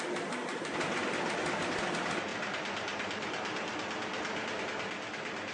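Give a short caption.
Manzoni Seriana 31 paper bag making machine running, a fast, steady mechanical clatter of many rapid regular strokes. The sound shifts abruptly in tone a few times.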